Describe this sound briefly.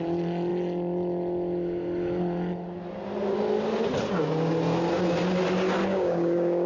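Mini Cooper S race car's four-cylinder engine revving hard up the climb.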